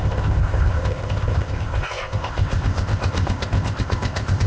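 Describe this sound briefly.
Công nông farm truck's single-cylinder diesel engine chugging steadily under way, loud and rapidly pulsing.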